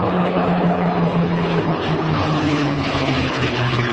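A P-51D Mustang and a Spitfire Mk XVI flying past in formation, their Merlin V-12 piston engines running together. The engine note drops in pitch about halfway through as they go by.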